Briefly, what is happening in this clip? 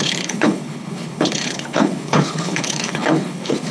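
Ratchet wrench clicking in short irregular runs as the bolts of a trailer hitch are turned.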